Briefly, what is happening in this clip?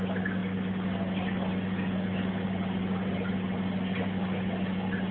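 Aquarium filter pump running: a steady low hum with faint trickling water and small scattered ticks.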